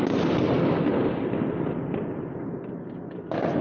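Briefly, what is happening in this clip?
Many fireworks going off at once across a city: a continuous rumble of distant bangs and crackling.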